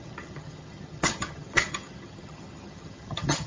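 Hand sounds close to the microphone: a few short, sharp crackles, two about half a second apart and a small cluster near the end.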